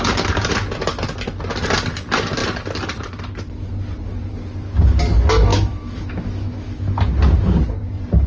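Household objects being handled: a quick run of clicking and rattling, then a heavier knock about halfway through and a few lighter taps.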